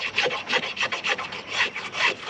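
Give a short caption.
A hand blade shaving a stick of wood held in a wooden shaving horse: quick repeated scraping strokes that peel off curls of wood.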